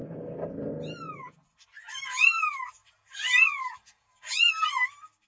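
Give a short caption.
Domestic cat meowing.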